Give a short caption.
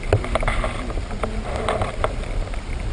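Muffled underwater sound picked up by a submerged camera.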